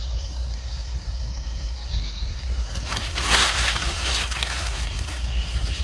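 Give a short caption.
Forest ambience: a steady high-pitched insect drone.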